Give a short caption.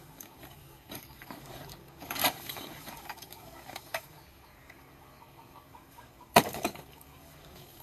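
Steel pickaxe striking stony earth and rocks.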